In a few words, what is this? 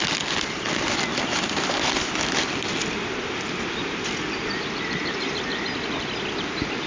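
outdoor ambience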